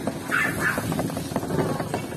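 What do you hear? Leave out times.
Bicycle pedicab with sidecar rattling and clicking as it rolls over a concrete street.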